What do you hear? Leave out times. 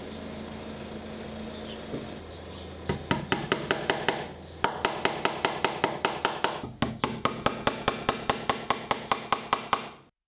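Small hammer tapping pins through model railway track into a wooden baseboard to fix the track down.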